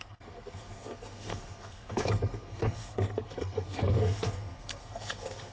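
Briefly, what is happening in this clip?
Plastic dashboard trim of a 2008 Chrysler Aspen being handled and worked loose.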